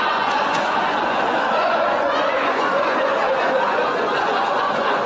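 Many people laughing and talking at once, a steady mass of mixed voices and chuckles.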